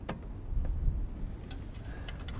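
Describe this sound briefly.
Sharp clicks and taps of the plastic fuel tank and engine cover of a small two-stroke mower engine being worked loose by hand.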